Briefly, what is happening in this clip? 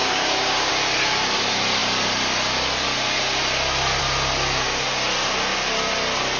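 A small engine running steadily, a continuous mechanical drone.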